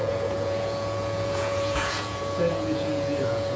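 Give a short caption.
Electric vacuum cleaner running steadily, its motor holding one even whine.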